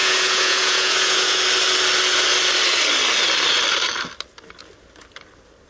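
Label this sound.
reciprocating saw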